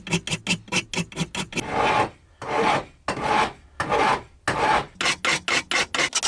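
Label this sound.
hand file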